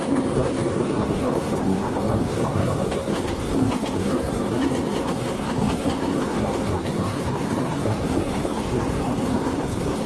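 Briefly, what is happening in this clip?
Hydraulic breaker on a CAT excavator hammering a stone masonry wall: a loud, continuous rapid clatter of blows.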